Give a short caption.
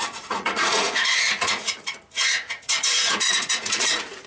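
Metal scraping and clinking as multi-tool pliers grip and work the pump fitting on an old camp stove's steel fuel tank.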